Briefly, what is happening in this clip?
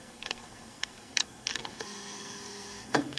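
Scattered light clicks and taps as the oxyhydrogen generator's metal case is handled and tilted.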